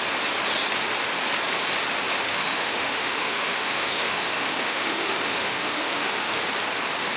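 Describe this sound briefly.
Heavy rain pouring down steadily, an even, dense hiss that neither builds nor stops.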